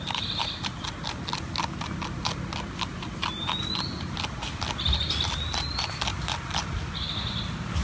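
Porcupine chewing crisp leafy greens: a close, quick run of wet crunches and bites. A few short, high, rising chirps are heard between them.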